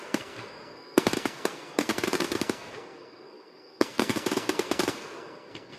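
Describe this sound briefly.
Fireworks display.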